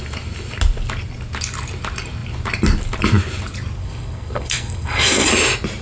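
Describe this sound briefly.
Close-miked eating sounds: a fork clinking and scraping on a plate while spaghetti in tomato sauce is twirled, and wet chewing and mouth sounds.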